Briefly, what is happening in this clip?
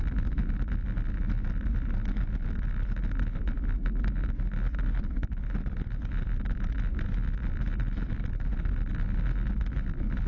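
Steady wind noise and low road rumble on a bicycle's handlebar-mounted camera as the bike rolls over cracked, potholed asphalt, with many small rattling clicks from the bumps.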